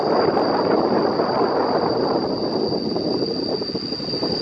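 Steady rumbling noise of a vehicle ride along a paved path, with a thin, high, steady whine above it; the rumble eases slightly about halfway through.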